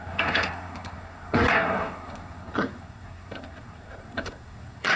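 About half a dozen sharp metallic clinks and taps, a few ringing briefly, from a hand tool on the bolts of a motorcycle's chrome primary cover and from loose bolts being set on the steel lift.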